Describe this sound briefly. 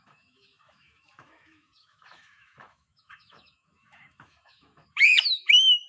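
Sulawesi crow (piping crow) calling.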